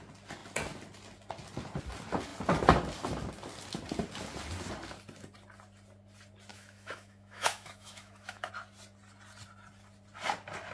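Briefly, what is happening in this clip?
Plastic bags and cardboard packing rustling and crinkling as parts are lifted out of an aquarium filter's box, with scattered clicks and taps.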